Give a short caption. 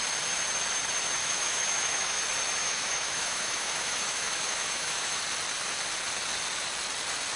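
Handheld marble cutter with a stone-cutting disc cutting into a granite slab: a loud, steady grinding whine.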